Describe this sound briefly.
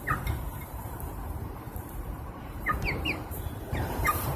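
Hens making short, soft calls while feeding.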